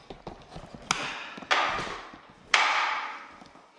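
Gym weight equipment clanking: three sharp metal hits, each ringing out briefly, as the leg press is set up.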